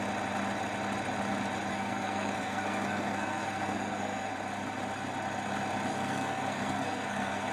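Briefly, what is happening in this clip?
Metal lathe running steadily.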